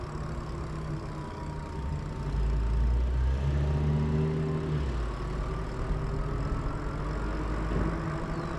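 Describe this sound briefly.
Riding a Lyric Graffiti fat-tire e-bike: a steady rumble of wind and tyre noise with a faint electric motor whine that slowly rises and falls in pitch as the speed changes.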